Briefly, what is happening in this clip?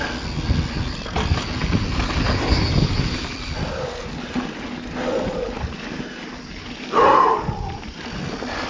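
Mountain bike rolling over a dirt trail: tyre rumble and wind buffeting the mic, with the chain and frame clicking and rattling over bumps.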